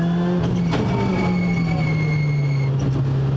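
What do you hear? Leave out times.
Ford Fiesta R5 rally car's turbocharged four-cylinder engine heard from inside the cabin at stage pace. The revs rise and fall repeatedly with quick gear changes and braking dips, and a few sharp cracks come through.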